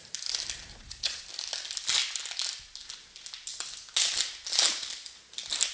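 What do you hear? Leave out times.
Foil wrapper of an Upper Deck hockey card pack being torn open and crinkled in the hands.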